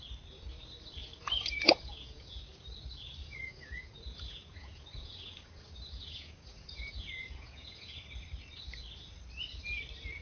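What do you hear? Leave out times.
Stream-bank ambience.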